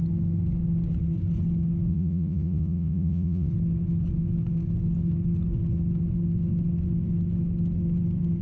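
Steady low drone of a moving bus, engine hum and road rumble, heard from inside the bus.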